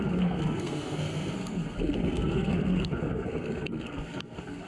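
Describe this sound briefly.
Scuba diver's breathing heard underwater.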